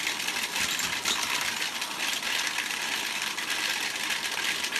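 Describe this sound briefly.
Canister vacuum cleaner running as its wand sucks up a pile of lint, dirt and grit from a shag rug, with debris rattling and clicking through the wand and hose.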